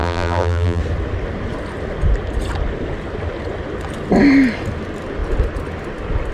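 Shallow creek water running and trickling over rocks, with one brief, louder sound about four seconds in.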